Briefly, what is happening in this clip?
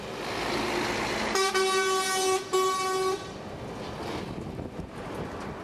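A convoy of lorries passing with diesel engines running while their drivers sound air horns: long held horn chords for the first part, broken by passing engine and tyre noise.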